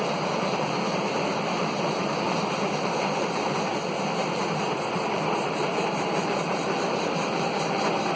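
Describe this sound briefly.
Gear hobbing machine running, a steady mechanical din with no change in pace or breaks, and a faint thin high whine over it.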